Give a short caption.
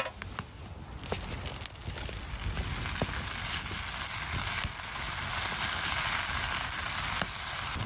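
Wood campfire burning with a steady hiss and sharp crackling pops scattered throughout.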